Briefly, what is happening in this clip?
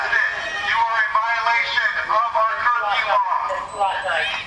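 Indistinct voices talking and calling out with no clear words, thin and tinny in sound.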